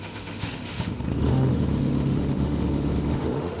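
Zolfe GTC4 sports car's engine heard at its twin exhaust tailpipes. It grows louder over about the first second and a half, then runs steadily.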